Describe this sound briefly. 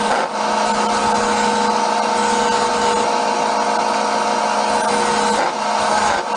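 Combination belt-and-disc sander running with a steady hum.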